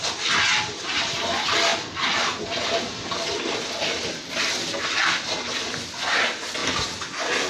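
A cow being milked by hand: streams of milk squirting into a metal pail, about two squirts a second in a steady rhythm.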